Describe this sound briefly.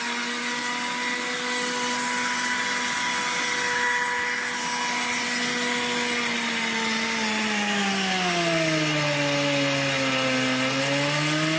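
Air-powered belt sander running with a steady whine and a hiss.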